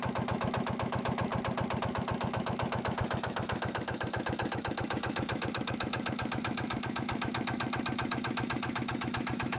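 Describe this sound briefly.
A 1965 Lister LD1 single-cylinder diesel stationary engine, fitted with a reconditioned injector, running steadily with a rapid, even beat.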